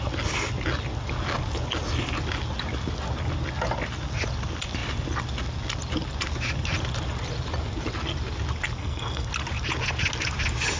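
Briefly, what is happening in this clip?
People eating: chewing and lip-smacking with scattered short clicks, over a steady low rumble.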